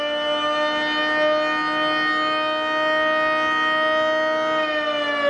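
Outdoor warning siren sounding a steady tone. It fades in at the start and begins winding down near the end, its pitch sliding slowly lower.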